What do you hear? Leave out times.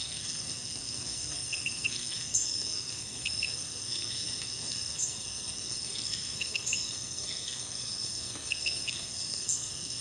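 Steady high-pitched insect chorus, like crickets trilling.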